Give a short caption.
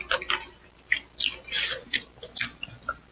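Close-miked eating sounds: small wet mouth clicks and chopstick ticks.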